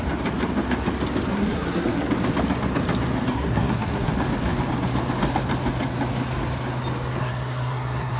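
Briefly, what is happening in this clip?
Komatsu D61EX bulldozer's diesel engine running steadily under load.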